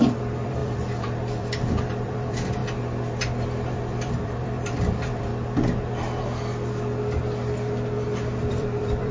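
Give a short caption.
Old chrome sink drain pipe and its slip nuts being worked loose by hand and with tongue-and-groove pliers: scattered metal clinks, scrapes and knocks.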